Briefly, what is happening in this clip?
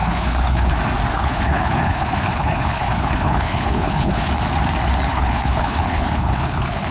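Traffic on a rain-soaked city street.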